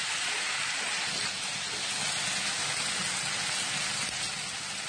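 Onions, tomatoes and whole spices sizzling steadily as they fry in ghee and oil in a non-stick kadai, stirred with a wooden spatula.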